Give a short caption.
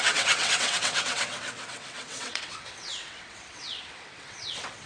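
A hammer tapping in the clamps that hold a PVC rainwater pipe to a wall.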